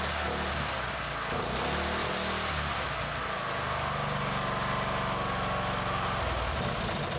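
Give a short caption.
John Deere L100 riding mower engine, its governor removed, running with its carburetor throttle worked by hand.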